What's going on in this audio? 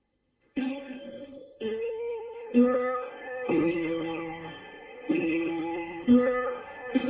Sound effects > Other mechanisms, engines, machines
CLOCKChim-Samsung Galaxy Smartphone, CU Grandfather Clock, Third Quarter Chimes Nicholas Judy TDC
A grandfather clock's third quarter chime.
Phone-recording, quarter, third-quarter